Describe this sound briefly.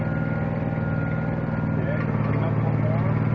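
Fishing boat's engine running steadily, a constant low hum.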